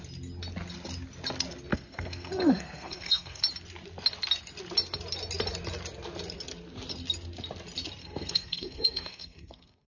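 Climbing hardware (carabiners and protection on a harness rack) clinking and rattling as it is handled, with one short falling call about two and a half seconds in. The sound cuts off suddenly near the end.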